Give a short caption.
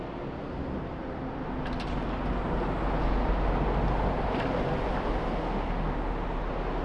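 Diesel engines of a Volvo ECR235E excavator and a Volvo A30G articulated dump truck running steadily while the excavator digs and loads dirt and rocks. A few sharp knocks and clanks of bucket and rock come through now and then.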